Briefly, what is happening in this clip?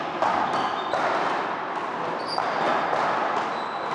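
Rubber ball in a one-wall paddleball rally.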